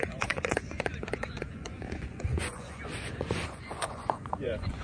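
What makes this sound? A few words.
clapping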